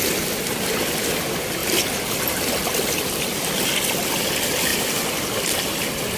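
Steady rush of flowing river water, with a couple of faint splashes.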